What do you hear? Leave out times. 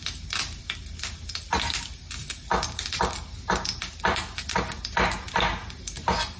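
Kitchen knife cutting on a chopping board.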